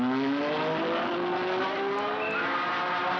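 Racing car engine accelerating hard, its pitch climbing steadily through the gear.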